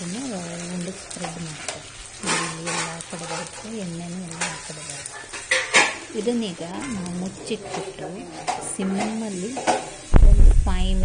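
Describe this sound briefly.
Onions and rice batter sizzling in hot oil in an iron kadai, with a few sharp knocks of a utensil against the pan.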